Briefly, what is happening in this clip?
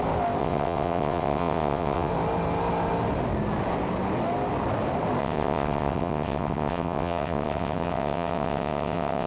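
Dirt-track race car's engine heard from inside the cockpit, running hard at steady high revs.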